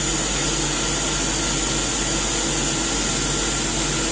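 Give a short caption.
Skin air cooling machine running steadily, blowing chilled air at about minus six to minus eight degrees Celsius out of its braided hose, with a steady hum.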